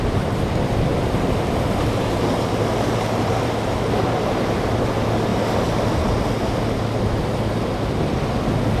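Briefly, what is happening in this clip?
Rough surf and wind noise with the steady low hum of a large sportfishing boat's inboard engines as it runs through choppy, breaking waves.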